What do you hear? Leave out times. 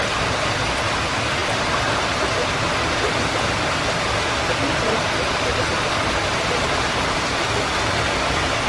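Hot-spring water pouring steadily from a wooden spout into a soaking tub, an even, unbroken rush of splashing water.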